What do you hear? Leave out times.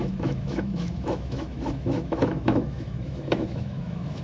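Irregular clicks and knocks of plastic toilet-cistern flush fittings being handled and fitted, over a low steady hum.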